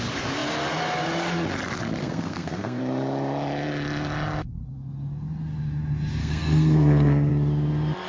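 Rally car engines running hard at high revs on a gravel stage, a steady engine note over the noise of tyres and gravel. The sound changes abruptly about halfway through and again near the end, as one car's sound gives way to another's.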